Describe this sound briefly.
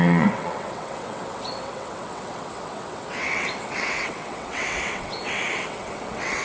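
Red deer stag roaring in the rut.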